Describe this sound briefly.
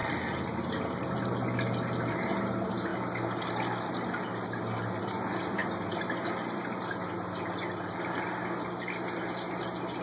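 Aquarium water bubbling and trickling from the air-stone bubbles and filter, with a steady low hum underneath.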